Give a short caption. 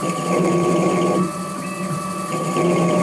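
Benchtop CNC lathe (Intelitek Prolight Turning Center) cutting a thread on a steel pull stud with a single-point threading tool.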